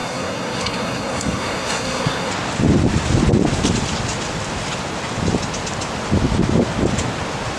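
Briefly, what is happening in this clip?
Metal spatula scraping across a flat steel griddle plate, in short, sharp strokes at irregular intervals.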